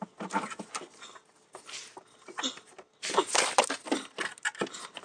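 Scraping and rustling of hands and a plastic charcoal canister being worked free from its mounts under the car, in irregular strokes, with a louder stretch of rubbing noise about three seconds in.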